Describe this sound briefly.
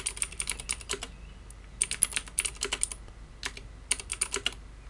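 Typing at about 60 words per minute on a Leopold FC660M keyboard with clicky Cherry MX Blue switches and PBT keycaps.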